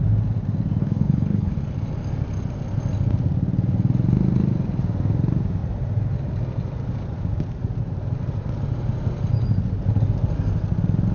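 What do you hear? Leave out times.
Motor scooter riding in traffic, its small engine running steadily with road noise, the sound swelling several times as it speeds up and easing off between.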